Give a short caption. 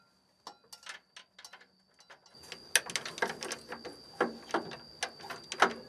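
Metal clicks and clatter of an AK-pattern rifle being fitted into the firing-port mount inside a BMP-1 infantry fighting vehicle.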